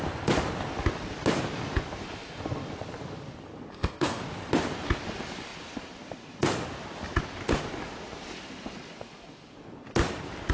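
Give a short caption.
Aerial firework shells bursting in a steady sequence.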